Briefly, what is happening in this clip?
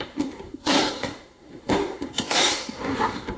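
IKEA KRITISK plastic storage boxes being slid along a shelf and set back in place: scraping and rustling.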